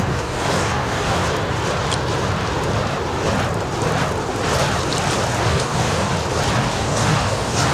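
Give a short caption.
Burning snake fire poi wicks swung through the air, making repeated whooshes over a steady rushing noise.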